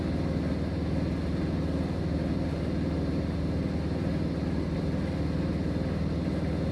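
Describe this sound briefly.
Steady, loud drone of running plant machinery in a water filter room: a constant hum made of several steady tones, unchanging throughout.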